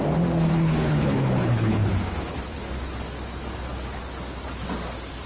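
A car engine revved once: the note climbs and falls back over about two seconds, then settles to a low steady idle. It is being blipped so that a buyer can judge the engine by its sound.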